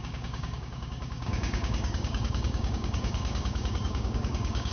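Single-cylinder diesel engine of a loaded công nông farm truck running steadily. About one and a half seconds in it gets louder and settles into a fast, even chugging as it pulls a load of bamboo uphill.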